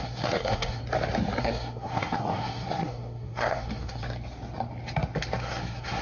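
Paper and cardboard takeout packaging being handled: irregular rustling, scraping and clicking, over a steady low hum.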